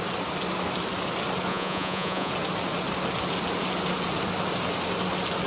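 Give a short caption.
Steady rain with a continuous low hum-like tone mixed under it, a binaural-beat frequency meant for headphones.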